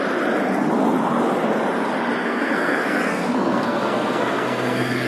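Steady road traffic noise from cars passing on a nearby road, swelling about two and a half seconds in and again near the end.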